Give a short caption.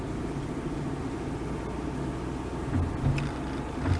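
Cabin noise of a Honda Freed Hybrid on the move.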